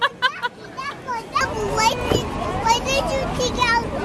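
Toddlers' high-pitched voices babbling and squealing over steady outdoor background noise, after a brief run of quick, evenly repeated vocal bursts at the very start.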